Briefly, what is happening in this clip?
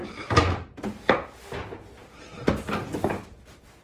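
Thin hardboard sheets being slid, shuffled and set down on a bench, making a series of irregular wooden knocks and short scraping rubs.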